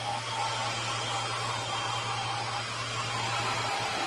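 Large-area laser marking machine at work marking a grid on board: steady rushing fan noise with a faint steady whine above it. A low hum underneath stops about four seconds in.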